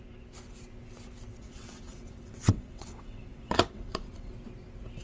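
Hands flipping through and sorting a stack of trading cards: light card flicks, with two sharp taps about a second apart near the middle, over a faint steady hum.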